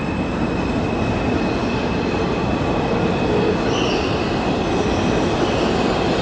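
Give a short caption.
R160 Siemens-equipped subway train pulling into the station and slowing to a stop.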